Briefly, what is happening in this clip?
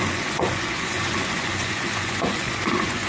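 Banana pieces frying and sizzling in fat in an aluminium pan, with a wooden spatula scraping and tapping the pan irregularly as they are mashed.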